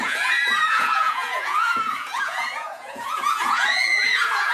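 Several women laughing loudly together, with high-pitched squeals and overlapping voices.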